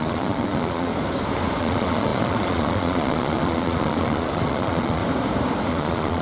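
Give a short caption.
Waves breaking and water rushing, with a steady low engine drone underneath.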